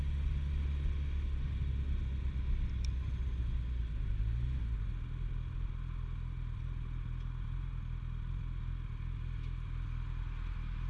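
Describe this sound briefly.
Suzuki GSF1250S Bandit's inline-four engine running at town speed, heard from the rider's seat.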